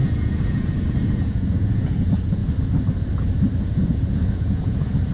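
Quad bike engines running low and steady, the nearest being the Kawasaki KVF 750 Brute Force's V-twin idling.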